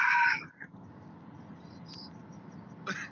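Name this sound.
human voice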